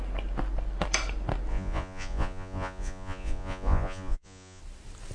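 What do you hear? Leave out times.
Close-miked eating sounds: rapid crisp bites and chewing over a low hum.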